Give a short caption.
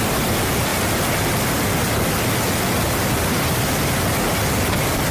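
Loud, steady rushing noise of a C-17 Globemaster III in flight, heard from inside the cargo hold: engine and airflow noise with a low drone underneath.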